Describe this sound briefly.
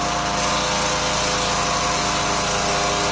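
Pressure washer running steadily while its 15-inch surface cleaner is pushed over wooden deck boards. The spinning spray bar hisses under the housing over a constant motor-and-pump drone.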